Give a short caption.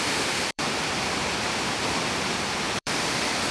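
Waterfall rushing steadily as water pours over tiered rock ledges, with a few momentary breaks in the sound.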